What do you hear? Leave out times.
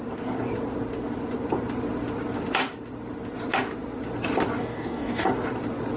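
Chef's knife chopping a peeled cucumber on a wooden cutting board.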